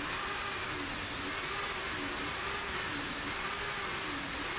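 Multirotor's brushless motors spinning steadily at idle after arming, a sign that the Naza flight controller's jammed gyro has been fixed. A faint tone in the whir rises and falls about once a second.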